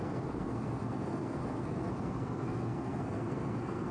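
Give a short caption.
Steady cabin noise of an airliner climbing after take-off: engine and airflow drone heard from inside the cabin, even and unchanging, with a faint high whine over it.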